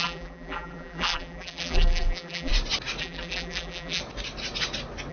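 Bolted plywood linkage arm handled on a workbench, its parts and pivots knocking: a few sharp knocks in the first second and a half, then a quick run of light clicks and taps.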